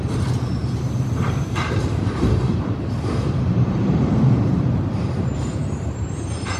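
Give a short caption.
Garbage truck engine running steadily.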